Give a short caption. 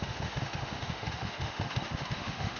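Vintage stationary engine running steadily, its firing beats a fast even rhythm.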